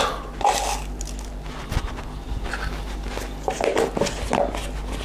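Small handling sounds of measuring salt with a metal measuring spoon from a plastic salt tub: a few sharp clicks and knocks, the loudest two a little before and after three and a half seconds in.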